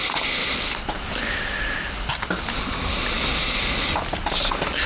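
Sparse computer keyboard keystrokes, a handful of separate clicks, over a soft hiss.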